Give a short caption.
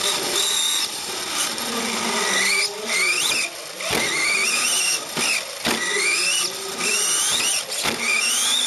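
A radio-controlled truck's motor whines up in pitch again and again as the throttle is opened on each straight. Sharp knocks come in between as the chassis hits bumps and lands.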